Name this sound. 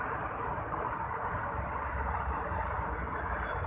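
ambience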